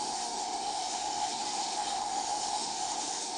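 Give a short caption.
GWR 5600 class 0-6-2 tank locomotive No. 5619 standing with steam hissing steadily, a steady tone under the hiss.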